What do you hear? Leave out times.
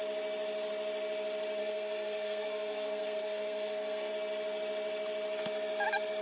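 A steady hum of several held tones that starts abruptly.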